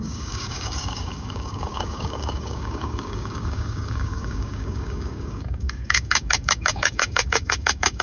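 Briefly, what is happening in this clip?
Hot water poured quietly from a camping kettle into a ceramic mug.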